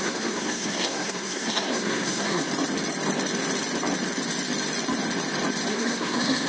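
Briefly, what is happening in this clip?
Automatic bottle filling and capping machine running.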